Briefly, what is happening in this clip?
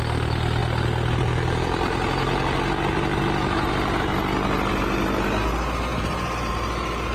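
Mahindra Arjun Novo 605 tractor's turbo-diesel engine, fitted with a modified fuel pump, running steadily under load while pulling a cultivator through the soil.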